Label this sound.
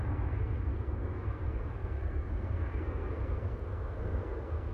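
jet airliner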